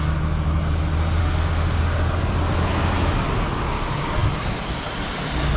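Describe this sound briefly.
A 26-ton Volvo recovery truck's diesel engine pulling under load while towing, heard from inside the cab over steady road noise.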